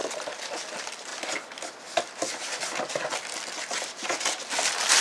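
Cardboard packaging being handled: soft rustling and light taps, with a louder rustle near the end.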